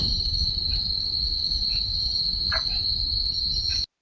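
A steady high-pitched tone or trill over faint low background noise, with a few faint ticks. The sound cuts out completely for a moment at the start and again about three and a half seconds in.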